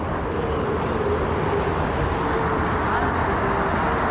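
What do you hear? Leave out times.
Steady street noise with a low rumble of road traffic.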